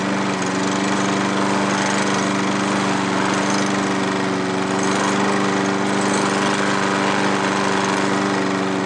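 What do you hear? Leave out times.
Lawn mower engine running steadily while mowing.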